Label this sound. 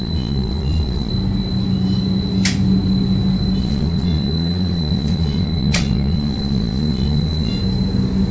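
electric train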